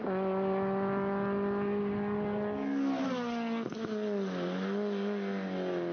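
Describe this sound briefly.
Peugeot 306 rally car's engine driven hard. The revs climb and drop again and again as it changes gear and brakes for the corners, with the tyres squealing at times.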